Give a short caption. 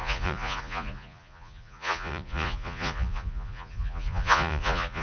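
Scattered knocks, clicks and rustles of fishing line and a green lure light being handled in a small boat, over a continuous low rumble.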